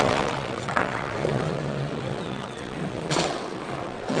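Skateboards rolling on a skatepark surface, with several sharp board impacts, landings and tail slaps: a pair at the start, one about a second in, and two more near the end.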